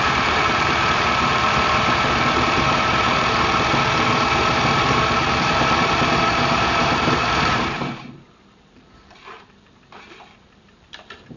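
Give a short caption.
Elna Supermatic SU 62C sewing machine running steadily at speed, stitching a cam-driven decorative star pattern.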